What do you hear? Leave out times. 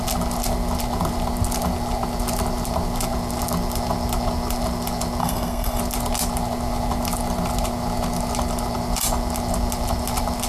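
Metal ball chain falling from a feed tube and heaping onto itself: a dense, continuous patter of small clicks with occasional sharper clicks, over a steady low hum.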